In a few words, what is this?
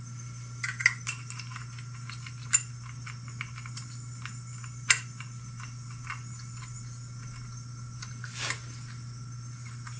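metal parts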